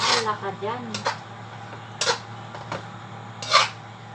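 Kitchen utensils knocking against cookware: three sharp clinks, the loudest near the end, over a steady low hum, with a voice in the first second.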